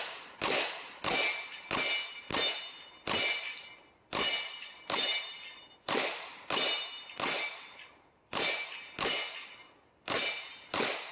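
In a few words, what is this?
pistol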